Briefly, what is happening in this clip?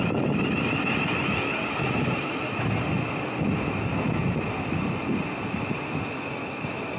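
Thameslink Class 700 (Siemens Desiro City) electric multiple unit running past the platform as it arrives and slows, with wheel-on-rail rumble and a steady high whine. The sound fades gradually as the train slows.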